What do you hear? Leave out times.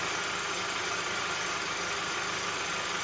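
A car engine idling steadily at a low level.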